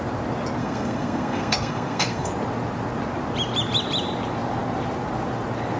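Swallow-tailed kite calling: a quick run of high, thin whistled notes about four seconds in. Two faint clicks come a little earlier, over a steady background hiss.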